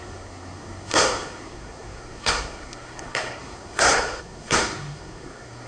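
Metal spatula blade pushed down through raw kibbeh meat, knocking on the bottom of a metal baking pan. There are six sharp taps at irregular intervals, each cut making one knock.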